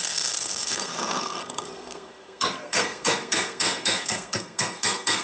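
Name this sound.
arc welder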